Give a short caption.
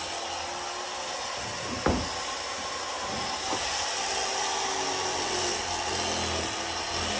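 Handheld electric foam-cutting knife running steadily as its blade slices through motorcycle seat foam, with a motor hum and hiss throughout.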